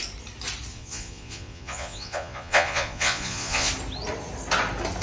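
Scattered clicks and clunks from a motorcycle being handled and rolled by hand, with no engine running; one sharp clack near the end is the loudest. A few short bird chirps sound in the background.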